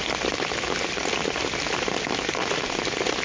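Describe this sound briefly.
Steady rain falling on a surface: an even hiss scattered with many separate drop hits, holding at one level throughout.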